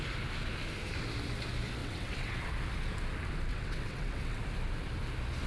Rainy Day, Traffic Sound, Market selling fruits and vegetables, Binaural recordings, Zoom H4n+ Soundman OKM II
Yilan City, Yilan County, Taiwan